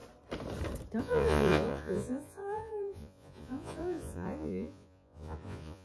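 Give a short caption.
Paper gift bag and tissue paper rustling and crinkling as they are handled and packed, in a run of irregular crackles.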